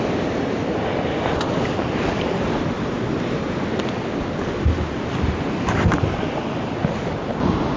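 Steady rush of moving river water from a nearby rapid. At the start there is a sharp splash as a booted foot steps out of the kayak into the shallows, and a few single knocks and scuffs follow, the loudest about six seconds in.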